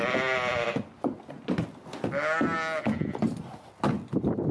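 Two quavering livestock calls, each just under a second long and about two seconds apart, with scattered short knocks between them.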